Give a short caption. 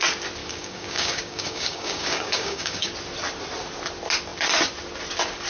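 Packing wrap rustling and crinkling in irregular bursts as it is cut and pulled off a small packed item, a remote control.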